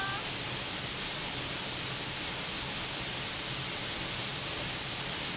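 Steady, even rushing of a waterfall. A short pitched note sounds in the first half second and fades.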